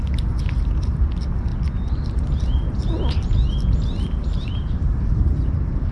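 Two cats licking a lickable cat treat from a squeeze tube, with quick wet smacking and lapping clicks throughout. A bird calls a run of about half a dozen short chirps in the middle, over a steady low rumble.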